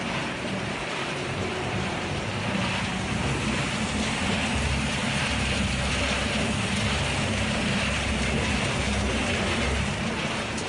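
Puffed-snack production line machinery running: a steady low hum and rumble under a continuous rattling hiss, a little louder in the middle.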